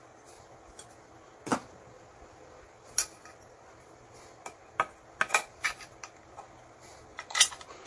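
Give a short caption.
Aluminium cookware being handled and a pan handle being fitted and screwed on with a screwdriver: irregular sharp clicks, taps and clinks of metal and handle parts knocking together.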